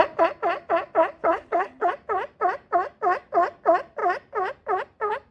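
Sea lion barking in a fast, even series of short calls, about four a second, each call dipping in pitch and rising again.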